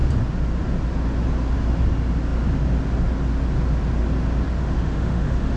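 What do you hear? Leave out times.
MBTA Orange Line subway car running along the track, heard from inside: a steady rumble and rolling noise of the wheels on the rails.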